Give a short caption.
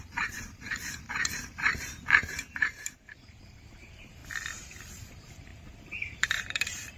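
Pot of fish curry sizzling as the cumin tempering goes in, the sizzle dying away almost at once.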